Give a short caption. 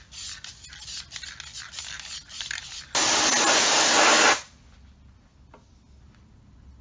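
Aerosol spray can of Krylon Rust Tough enamel paint.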